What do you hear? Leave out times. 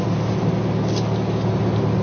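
Inside a moving car: steady engine hum and road noise while driving, with occasional light clicks.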